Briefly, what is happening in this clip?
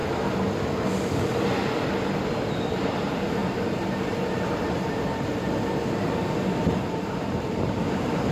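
Steady hum and rumble of an MRT train at the station, with a steady tone running through it.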